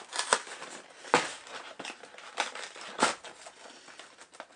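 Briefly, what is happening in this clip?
A paperboard product box being pried open by hand: irregular scraping and ripping of cardboard, with a couple of sharp clicks.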